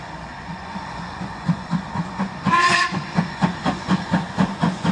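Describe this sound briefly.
LMS Ivatt Class 2MT 2-6-0 steam locomotive No. 46521 starting a train.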